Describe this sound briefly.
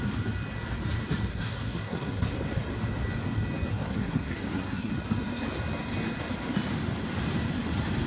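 Double-stack intermodal well cars of a freight train rolling past close by: a steady rumble of steel wheels on rail with a rapid clickety-clack of wheels over the track.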